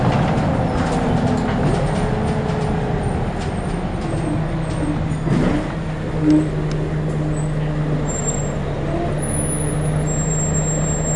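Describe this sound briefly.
Scania L113CRL single-deck bus's 11-litre six-cylinder diesel engine running under way, heard from inside the saloon. The engine note rises and falls.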